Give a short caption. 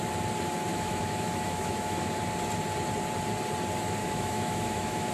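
A fan runs with a steady hum.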